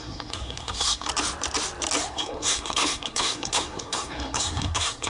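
Small handheld spray bottle spraying homemade insecticide onto leaves at close range: irregular trigger clicks and short spritzes, with leaves rustling under the hand.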